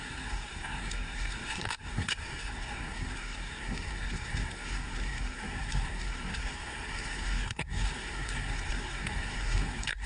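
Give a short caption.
Land Rover Discovery tyres rolling slowly over a loose gravel and stone lane: a steady low rumble and patter of tyres on stones.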